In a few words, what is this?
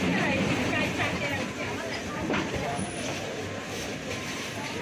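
market ambience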